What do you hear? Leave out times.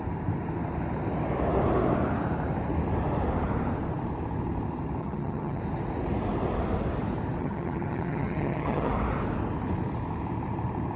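Road traffic passing several times, each pass swelling and fading.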